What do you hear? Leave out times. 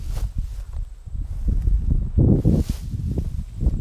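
Footsteps wading through tall dry grass, the stalks swishing against legs, in irregular strokes over a heavy low rumble on the microphone.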